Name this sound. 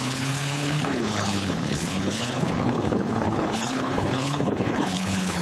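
car engine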